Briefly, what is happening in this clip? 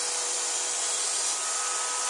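Electric drill running at a steady speed with a fine grinding stone in its chuck, the stone grinding along the steel edge of a kitchen cleaver to reshape the edge: a steady motor whine over a grinding hiss.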